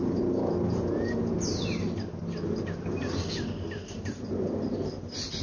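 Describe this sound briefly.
Insects chirping in a fast, even pulse.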